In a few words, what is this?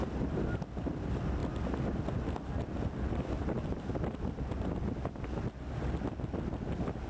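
boat horn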